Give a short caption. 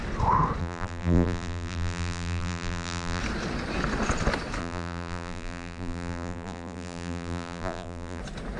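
Wind buffeting a chin-mounted GoPro's microphone while a mountain bike rolls fast down a dirt singletrack, with a steady rush of tyres on loose dirt and leaves and scattered knocks and rattles from the bike over bumps.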